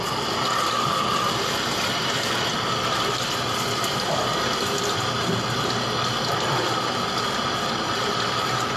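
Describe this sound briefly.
Tap water running steadily into a steel sink through a mesh strainer.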